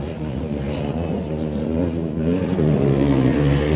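Engines of several off-road modified race karts running and revving as they race on a dirt track, pitch rising and falling, getting louder in the second half as the pack approaches.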